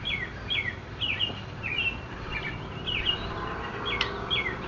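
A songbird chirping over and over in short falling notes, a few each second, with a single light click about four seconds in.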